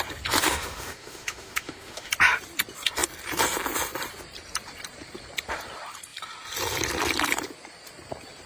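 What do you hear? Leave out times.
A person slurping spicy rice noodles from a bowl of chili-oil broth in repeated wet slurps.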